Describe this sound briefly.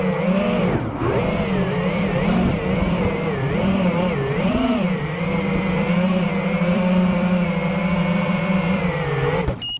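FPV quadcopter's brushless motors whining as heard from its onboard camera, the pitch rising and falling with the throttle.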